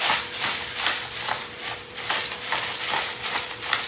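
Hand-twisted pepper mill grinding black pepper, a quick rhythmic run of gritty crunches, several a second.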